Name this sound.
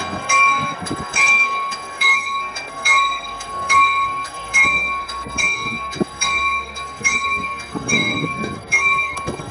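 train bell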